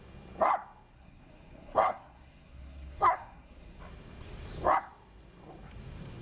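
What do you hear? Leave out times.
A dog barking repeatedly.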